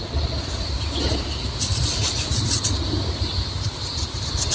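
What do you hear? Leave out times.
Fingers rubbing sandy dirt off a chipped stone flake, a gritty scraping in three short spells, over a steady high insect drone.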